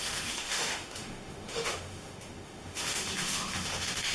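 Candy wrapper crinkling and crackling as it is handled and opened, in two bouts of quick crackles with a short pause between them.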